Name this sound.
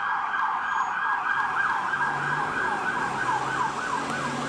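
siren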